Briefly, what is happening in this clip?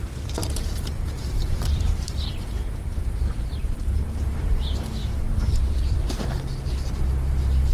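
Bare tree branches rustling and clicking against each other and the fence stakes as they are woven by hand into a wattle fence.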